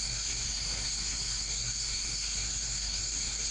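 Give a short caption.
Steady chorus of forest insects, several high unwavering buzzing tones at once.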